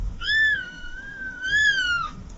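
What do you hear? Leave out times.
Four-week-old kittens meowing: three high-pitched meows, the first long with two rises in pitch, the next two short and arching.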